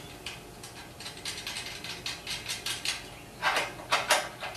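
Light metal clicks and clinks of hardware being fitted by hand to a metal roof rack bracket: a run of quick small clicks, then a few louder clanks of metal on metal near the end.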